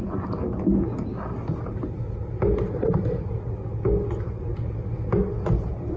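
Cooking spoon knocking against the sides of a stainless steel pot while stirring thick apple butter: about eight irregular knocks, roughly one a second, each with a brief ring.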